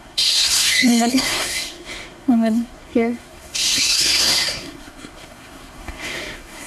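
A woman's stifled, excited laughter under her breath: two long breathy bursts with three short voiced sounds between them.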